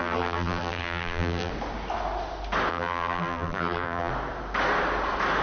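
A table tennis ball being bounced repeatedly, a sharp click about once a second, each ringing out in a reverberant hall.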